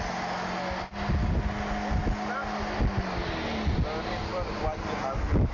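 Steady running noise of a moving car heard from inside, with a low engine hum that drops in pitch about two and a half seconds in, a few low bumps, and faint voices from the street.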